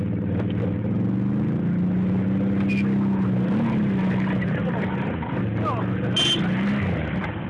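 Quad bike (ATV) engine held at high revs under load as its tyres spin in deep mud, the pitch dipping and recovering briefly about three and a half and six and a half seconds in. The spinning wheels are throwing mud and spray while the quad is hauled up out of a pond on a tow line.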